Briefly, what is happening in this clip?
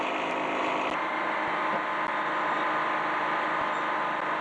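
Engine running steadily at constant speed, a continuous even drone.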